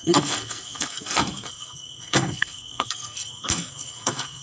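Machete (bolo) chopping a bamboo pole held in the hand: about five sharp strikes, roughly a second apart, with a few lighter knocks between.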